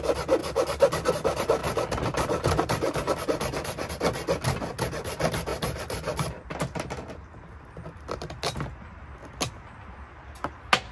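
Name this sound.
saw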